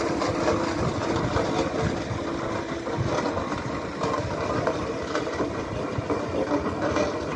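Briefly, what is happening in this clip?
Steam roller driving slowly by.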